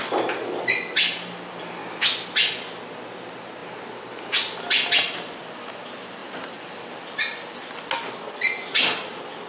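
Caged hooded siskins giving short chirping calls, singly and in quick pairs and threes, with one sharp click late on.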